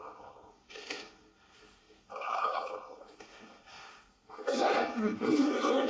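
Wordless vocal cries from a male performer: two short meow-like wails that fall in pitch, a brief breathy burst between them, then a much louder, harsher yell starting near the end.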